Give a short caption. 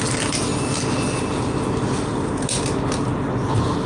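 Flat plastic weaving strips scraping and ticking as a screwdriver tip tucks their ends into the mat.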